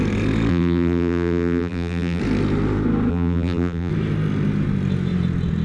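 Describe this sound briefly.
Honda CG 160 Titan's single-cylinder four-stroke engine under way. Its pitch climbs as it accelerates and drops back at gear changes, several times over.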